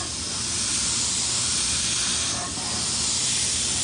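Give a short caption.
Airbrush spraying paint.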